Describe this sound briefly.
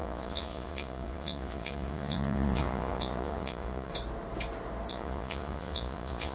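Cab interior of a diesel-pusher Class A motorhome on the move.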